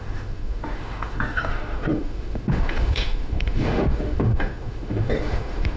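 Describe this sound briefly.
Dry-erase marker squeaking and scratching across a whiteboard as lines and marks are drawn, with several short sharp taps.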